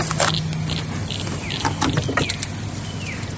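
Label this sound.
handling noise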